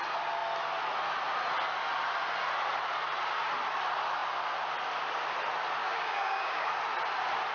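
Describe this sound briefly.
Ice hockey arena crowd: a steady, loud din of cheering and applause.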